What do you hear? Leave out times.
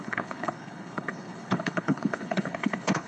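Keystrokes on a computer keyboard as a password is typed: scattered sharp clicks.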